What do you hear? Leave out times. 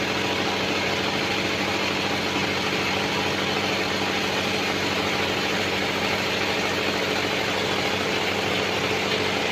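Band sawmill running steadily while its blade saws through a large sengon (Albasia) log: a continuous, unchanging machine drone with a steady hum.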